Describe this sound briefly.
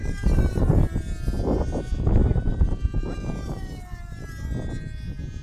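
Radio-controlled pylon racing model airplanes' small two-stroke engines whining high, their pitch wavering up and down as the planes circle the course.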